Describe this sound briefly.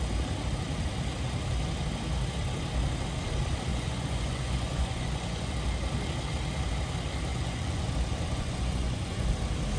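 Outdoor town street ambience: a steady low rumble with a faint background haze and a few small clicks.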